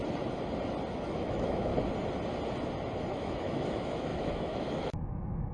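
Rough sea surf churning and breaking against a rock ledge, with wind on the microphone. About five seconds in, the high end drops away abruptly and the sound turns duller.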